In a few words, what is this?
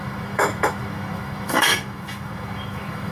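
whisk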